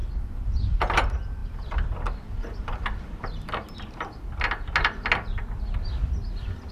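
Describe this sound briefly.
Irregular light metal clicks and clinks as nuts are handled and threaded by hand onto carriage bolts through a metal D-ring backing plate, over a steady low rumble.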